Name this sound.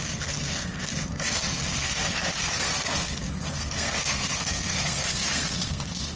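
bubble wrap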